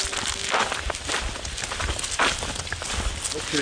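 Footsteps on a dry dirt footpath, a few scattered steps over a steady low rumble.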